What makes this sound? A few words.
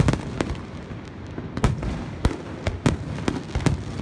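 fireworks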